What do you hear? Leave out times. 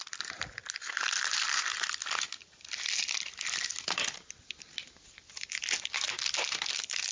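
Plastic and cellophane wrapping being torn and crinkled off plastic surprise-egg capsules, in irregular bursts of crackling with short pauses.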